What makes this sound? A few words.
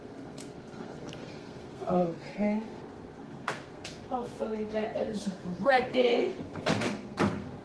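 kitchen tap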